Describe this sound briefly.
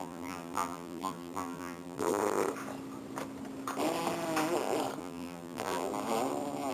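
A baby blowing raspberries, buzzing its lips with a wobbling hum several times over.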